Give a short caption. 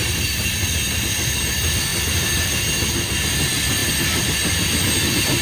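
CSX freight train rolling along the track, a steady rumble of cars and wheels that slowly grows louder.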